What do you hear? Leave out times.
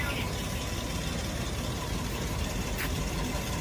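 A steady low rumble of an idling vehicle engine, with faint voices talking indistinctly.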